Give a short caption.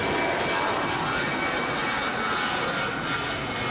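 Twin CFM56 jet engines of a Boeing 737 climbing out after takeoff at climb power.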